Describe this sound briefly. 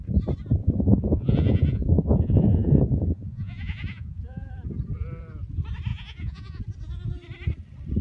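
A flock of Mongolian cashmere goats and sheep bleating.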